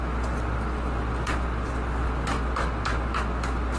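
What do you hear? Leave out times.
Tarot cards shuffled by hand.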